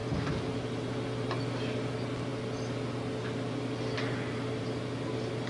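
Steady electrical hum with a few faint, short ticks.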